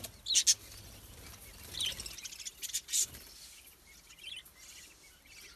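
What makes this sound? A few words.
budgerigar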